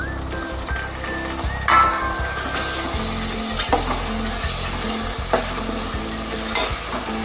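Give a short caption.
Raw prawns sizzling in hot oil with onions in a metal pot while a metal spatula stirs them.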